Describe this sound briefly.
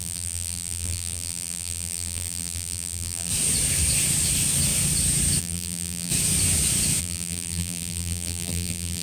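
Outdoor insect ambience: a steady, high-pitched insect drone with a faint, regular chirping beneath it, over a low rumble.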